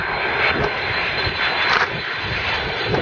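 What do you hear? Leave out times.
Boeing 767 twin-jet on final approach with gear down, its engines giving a steady rushing roar with a faint high whine, slowly growing louder as it nears. A few brief thumps stand out over it.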